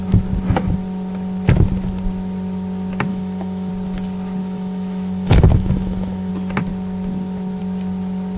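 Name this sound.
mains hum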